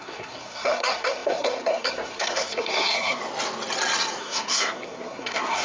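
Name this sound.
spoon stirring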